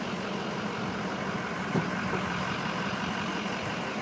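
A steady low hum, like an engine idling, with a single light knock about two seconds in.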